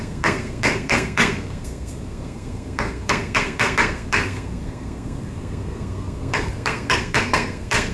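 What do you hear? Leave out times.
Chalk writing on a chalkboard.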